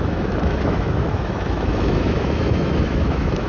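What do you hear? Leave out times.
Wind buffeting the microphone: a steady low rumble that flutters unevenly.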